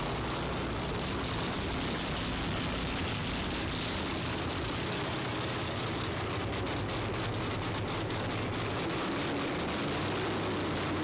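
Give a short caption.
Race engine of a 1969 Camaro no-prep drag car running loud and steady at low revs, a deep even rumble as the car creeps along.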